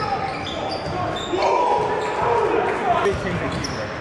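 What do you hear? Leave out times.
Basketball game sounds.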